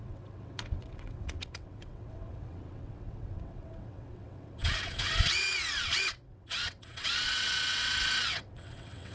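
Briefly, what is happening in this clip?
Makita 18V brushless impact drivers free-running with no load in trigger bursts, the motor whirring up and down in pitch.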